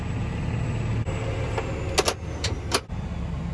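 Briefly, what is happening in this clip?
A John Deere tractor's engine running steadily, heard from inside the cab while it pulls a grain cart.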